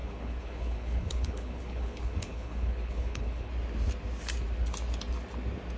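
Handling noise of a black plastic wireless-microphone charging case being lifted out of its cardboard box and turned in the hands: scattered small clicks and taps, a cluster of them about four seconds in, over a steady low hum.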